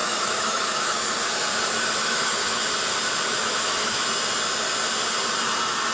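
Embossing heat gun running steadily, blowing hot air to melt embossing powder on a paper die-cut.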